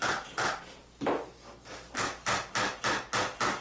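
Claw hammer tapping a plastic door-bottom seal up onto the bottom edge of a steel door: a series of sharp strikes, a few spaced ones in the first two seconds, then a steady run of about three a second.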